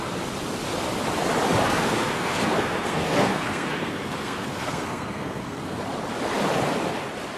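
Surf washing onto a sandy beach: a steady hiss of small waves that swells a few times, then fades away near the end.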